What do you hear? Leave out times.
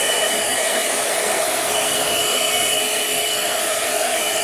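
Hair dryer blowing steadily: an even rush of air with a thin high motor whine over it, swelling and easing slightly in level.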